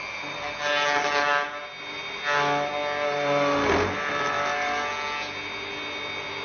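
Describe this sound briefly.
A corded electric power tool planing a wooden board to thickness, its motor whining steadily. The pitch and load shift several times as it cuts.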